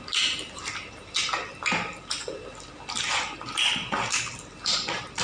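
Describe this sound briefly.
Close-up wet eating sounds of a person eating rice and chicken curry by hand: irregular chewing clicks and lip smacks.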